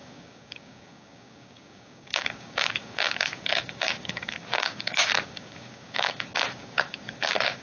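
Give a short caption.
A Rubik's Cube being turned quickly by hand: rapid runs of plastic clicks and clacks as the layers snap round, broken by three short pauses.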